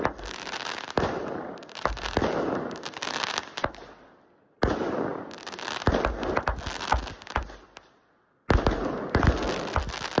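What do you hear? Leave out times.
A 200-gram consumer firework cake, Memory Fireworks' Northern Lights, firing shot after shot: rapid sharp bangs over continuous crackling.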